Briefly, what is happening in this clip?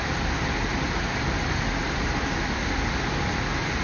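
JR Kyushu electric trains at a station.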